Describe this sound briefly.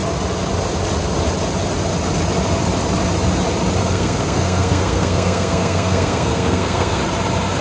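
Kubota DC-70 Plus combine harvester running steadily as it harvests corn: a continuous diesel engine hum mixed with the noise of the cutting header and threshing.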